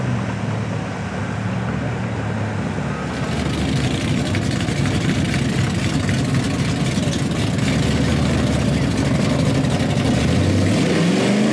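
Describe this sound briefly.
A lifted Chevrolet pickup's engine revving hard as the truck churns through a deep mud pit, its tires throwing mud. After a steady loud run.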